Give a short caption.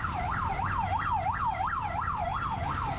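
Low street-traffic rumble.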